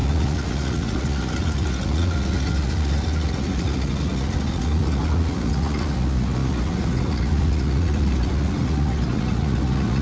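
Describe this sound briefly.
Track renewal train excavating and renewing the ballast: a loud, steady mechanical din from its engines and digging gear.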